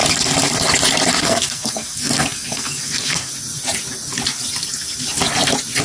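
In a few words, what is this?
water tap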